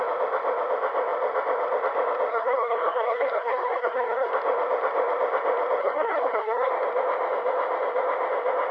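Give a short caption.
Steady whirring and rolling noise of an HO-scale model freight train in motion, its wheels running on the track, heard through a camera riding on a flat car in the train.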